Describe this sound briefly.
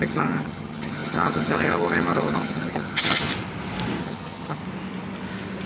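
Singer sewing machine stitching neck tape onto a jersey collar, running over a steady hum.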